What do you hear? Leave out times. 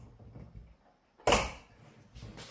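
Kitchen handling sounds: a glass jar and its lid knocked and scraped on the counter.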